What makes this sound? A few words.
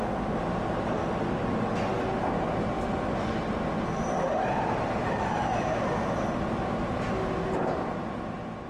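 CNC machining center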